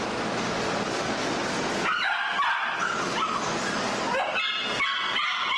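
Dogs barking and yipping, with short high-pitched yips starting about one and a half seconds in and several more in quick succession near the end, over a steady background din.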